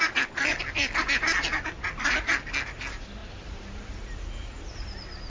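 Ducks calling in a quick run of short, harsh quacks, about four a second for the first three seconds, then falling quiet.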